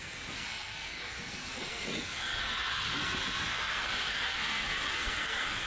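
Street traffic on wet asphalt: a passing car's tyres hiss on the wet road, building from about halfway through and easing near the end, over a steady low rumble.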